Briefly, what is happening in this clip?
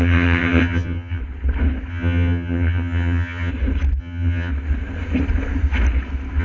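Wind buffeting the microphone of a camera mounted low on a stand-up paddleboard, a heavy continuous rumble, over water rushing and splashing against the board as it rides broken whitewater. Brief splashes come through now and then.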